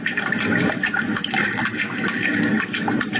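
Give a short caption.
A small engine running steadily, with many sharp, irregular clicks over it.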